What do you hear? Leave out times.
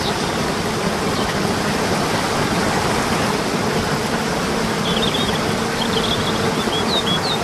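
Nature ambience: a steady rushing of water under a low buzzing hum like a bee or fly.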